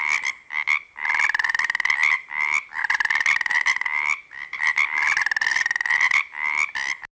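Frogs croaking: a run of rapid trilled calls, one after another, that cuts off suddenly near the end.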